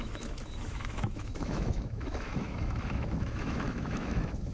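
Mountain bike riding fast down a loose gravel and dirt trail: tyres crunching over stones, with knocks and rattles from the bike over bumps, under wind rumbling on the microphone.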